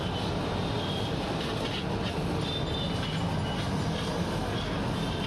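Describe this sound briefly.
Three-piston HTP pressure-washer pump, belt-driven by a single-phase electric motor, running steadily under load while its high-pressure water jet hits a motorbike. Brief high whistling tones come and go over the even noise while a hand sets the pump's pressure-regulating valve.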